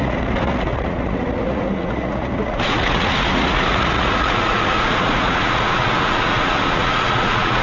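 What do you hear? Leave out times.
Steady vehicle engine and road noise picked up by a car's dash camera, recorded very loud and distorted.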